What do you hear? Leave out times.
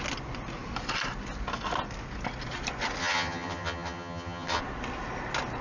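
Close-up eating and food-handling noises: a scatter of short, sharp clicks and crinkles.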